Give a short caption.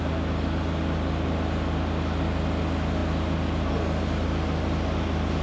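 Steady low droning hum of machinery running on the standing train, constant in pitch throughout.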